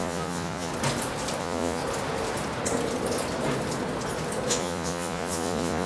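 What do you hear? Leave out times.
Steady rain.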